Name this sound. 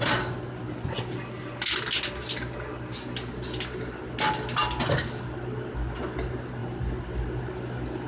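saw blade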